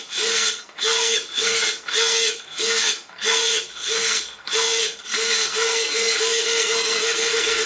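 Small hobby micro servo whirring as it swings the RC boat's rudder back and forth while being function-tested. It moves in short buzzing bursts about two a second, which run almost together in the last few seconds before stopping abruptly.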